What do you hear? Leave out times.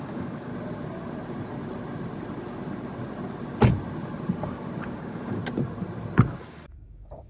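Car idling with the driver's window down and outdoor noise coming in, as packages go into a drive-up mailbox.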